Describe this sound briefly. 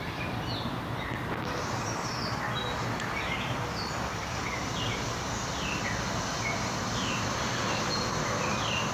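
Outdoor ambience.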